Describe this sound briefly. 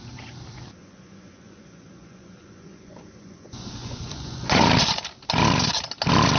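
Homelite two-stroke string trimmer being pull-started.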